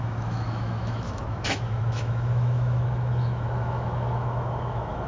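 Semi-truck diesel engine idling, a steady low hum, with a sharp click about a second in and a few fainter ones around it.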